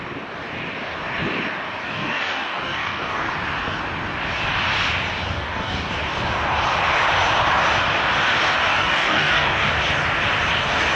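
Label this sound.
aircraft engine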